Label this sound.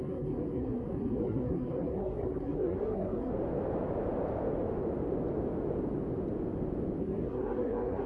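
rumble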